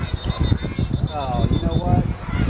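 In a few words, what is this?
whistle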